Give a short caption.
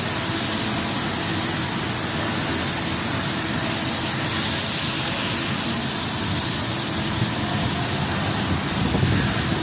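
Steady running noise of a rubber profile extrusion and vulcanization line: a continuous hiss over a low machine hum, with no distinct strokes.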